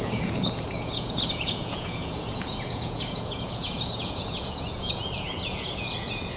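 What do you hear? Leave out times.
Several birds chirping and trilling in many short, quick calls that overlap through the whole stretch, over a steady low hum.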